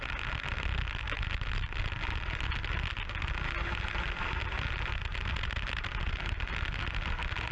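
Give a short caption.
Racing kart engine running at speed, recorded by an onboard camera, under heavy wind rumble on the microphone. The engine note rises and falls faintly as the kart goes through the corners.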